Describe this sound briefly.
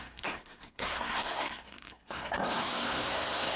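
Fresh collard green leaves being ripped off their stems by hand.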